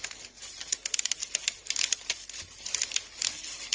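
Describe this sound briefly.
Baking paper crinkling and rustling under a wooden rolling pin as chilled shortcrust dough is rolled out on it.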